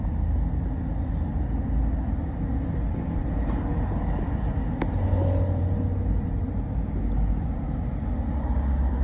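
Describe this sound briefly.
Road and engine noise heard inside a moving car's cabin: a steady low rumble, with a few brief swells of hiss as other vehicles go by.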